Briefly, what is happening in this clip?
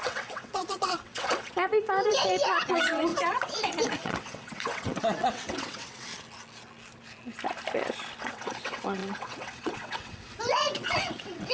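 Splashing and trickling water around a baby in an inflatable swim ring in shallow water.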